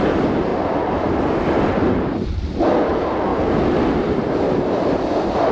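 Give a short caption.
Wind buffeting the microphone of a camera hung beneath an ascending weather balloon.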